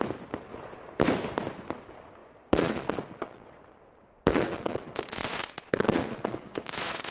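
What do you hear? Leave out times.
Klasek Best Price 30/16 firework battery, 16 shots of 30 mm calibre, firing its shells.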